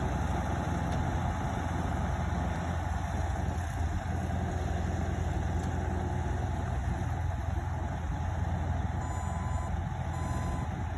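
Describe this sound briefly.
1985 Jones tub grinder running steadily with a deep, even hum.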